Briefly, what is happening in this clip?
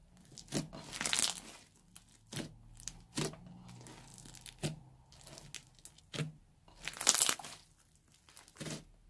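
Floam slime, clear slime packed with tiny polystyrene foam beads, being pressed and poked by fingers: irregular crunching and crackling of the beads.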